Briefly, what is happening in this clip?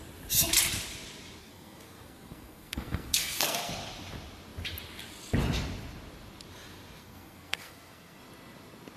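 Southern broadsword (nandao) routine: a string of thuds from feet stamping and landing on a carpeted floor, mixed with swishes of the broadsword blade cutting through the air, at irregular intervals with short pauses between moves.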